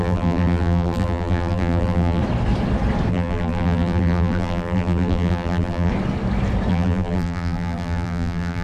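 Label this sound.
motor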